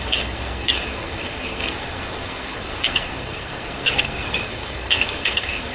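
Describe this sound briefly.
Woodpeckers pecking at wooden feeders: faint, irregular light taps, about a dozen, coming singly and in quick pairs.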